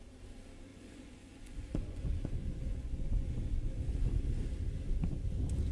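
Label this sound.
rumble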